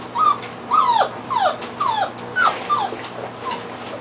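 Six-week-old puppy whimpers: a run of short whines, each falling in pitch, about two a second.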